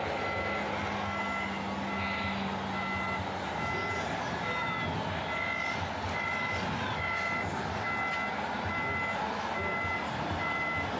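Reversing beeper of a radio-controlled scale construction model, a steady beep repeating about twice a second over continuous vehicle noise.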